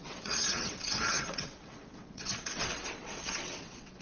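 Soft handling noises: two short rustles or scrapes in the first second and a half, then fainter scattered ones, as a hobby-model dome is lifted off among its wiring.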